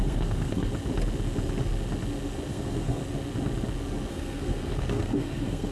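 Amtrak Coast Starlight passenger train in motion, heard from on board: a steady low rumble of wheels and running gear with a few light clicks.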